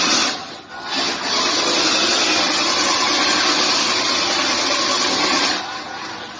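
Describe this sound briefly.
Old QD toy-grade RC touring car's small electric motor and gears whirring as it drives across a tiled floor.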